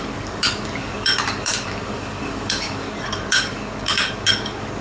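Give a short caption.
Irregular clinks and knocks of a glass bowl and a wooden spatula against a wok as yogurt is tipped and scraped in. There are about a dozen short, sharp taps.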